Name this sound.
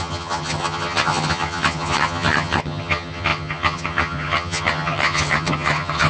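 horse hooves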